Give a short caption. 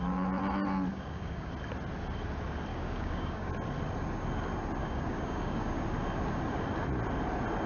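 American bullfrog calling.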